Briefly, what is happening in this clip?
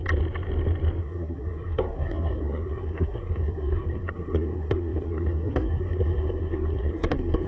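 A bicycle rolling along a rough, puddled lane, heard through a camera mounted on the bike: a steady rumble of tyres and travel noise with frequent clicks and rattles from the bike.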